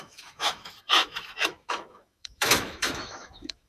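Rhythmic rasping scrapes, about three a second, then after a short pause a single louder scrape with a few small clicks.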